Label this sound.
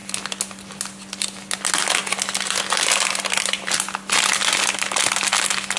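plastic packaging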